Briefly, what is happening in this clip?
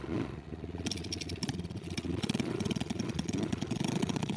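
Honda Wave 125 underbone motorcycle's single-cylinder four-stroke engine being ridden off-road, its revs rising and falling under load.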